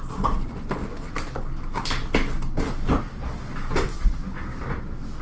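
A cardboard box being handled: its lid is closed and the box set down on a counter, giving a series of irregular knocks and scuffs that die away about four and a half seconds in.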